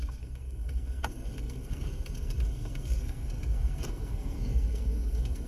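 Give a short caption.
Low, steady rumble of a car's engine and tyres heard from inside the cabin while driving.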